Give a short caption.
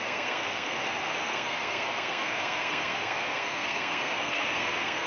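Steady rushing hiss, even in level throughout, with no distinct knocks, calls or voices.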